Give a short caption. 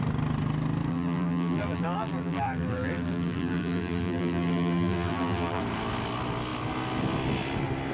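Honda three-wheeler ATV engine running well under throttle.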